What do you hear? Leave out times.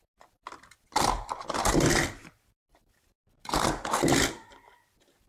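Small die-cast toy car handled, flipped over and set down on cardboard: about ten short bursts of clicking, rattling handling noise with quiet gaps between.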